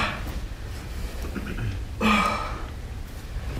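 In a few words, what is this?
human voice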